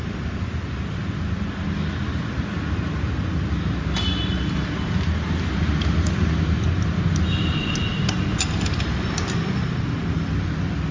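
Steady low background rumble, like distant traffic, a little louder in the second half. A few light clicks as tweezers work the thread through the overlock machine's looper guides.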